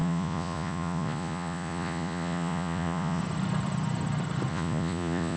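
A horse trotting a dressage test on a sand arena, its hoofbeats soft and muffled by the footing, over a steady low drone.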